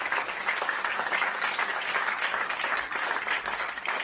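Audience applauding, a dense clatter of many hands clapping that thins slightly near the end.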